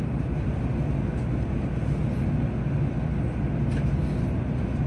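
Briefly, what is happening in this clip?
Steady low hum inside the passenger cabin of a Kyushu Shinkansen N700-series train standing at a platform, from its onboard equipment running while stationary.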